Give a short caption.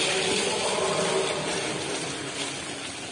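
Dry rice grains pouring from a woven plastic sack into a metal pot.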